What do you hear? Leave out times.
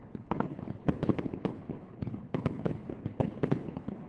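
Fireworks display in a continuous barrage.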